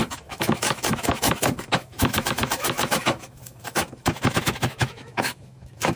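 Kitchen knife chopping red onion and then tomatoes on a wooden chopping board: a fast run of sharp knocks of the blade on the board, several a second, broken by short pauses.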